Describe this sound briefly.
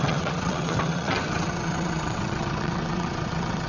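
JCB 3DX backhoe loader's diesel engine running steadily at an even, low speed.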